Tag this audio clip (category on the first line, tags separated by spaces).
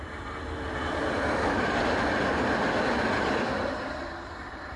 Soundscapes > Urban
field-recording railway Tram